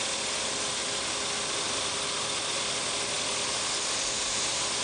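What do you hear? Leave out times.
Circular knitting machines running in a knitwear mill: a steady mechanical hum with a low drone.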